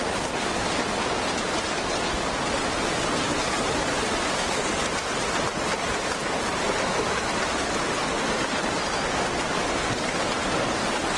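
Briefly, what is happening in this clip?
Tsunami floodwater rushing: a dense, steady roar of water with no let-up.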